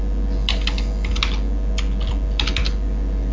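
Keys tapped on a computer keyboard, about a dozen irregularly spaced keystrokes, over a faint steady hum.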